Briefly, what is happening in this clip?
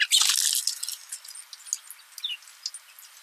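Small songbirds chirping: many short, high chirps and tweets scattered irregularly through, with a couple of brief louder rustling bursts.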